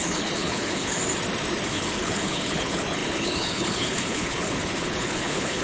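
Waterfall with a steady, unchanging rush of falling water.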